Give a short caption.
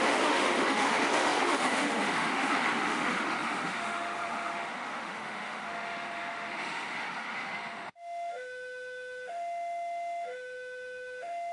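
A diesel-locomotive-hauled passenger train passing close by.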